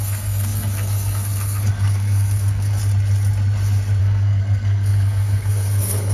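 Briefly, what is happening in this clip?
Small metal lathe running with a steady motor hum while the tool turns a recess into a spinning brass bar between two flanges, to form a steam engine cylinder.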